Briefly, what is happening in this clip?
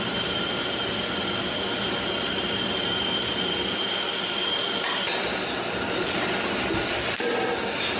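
Electrostatic powder coating gun spraying powder onto motorcycle parts: a steady air hiss with a high whine that switches on and off several times.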